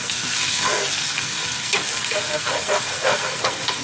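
Sliced onions sizzling in hot oil in an aluminium pot, stirred with a metal spoon that scrapes and clicks against the pot now and then. The salted onions are frying down to brown.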